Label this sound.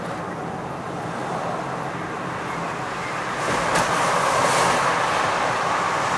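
vehicle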